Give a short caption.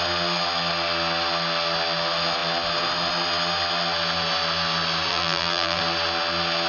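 Quadcopter's electric motors and propellers running steadily in a hover, a loud buzzing whine of many tones whose pitch wavers slightly, heard close up from a camera on the craft.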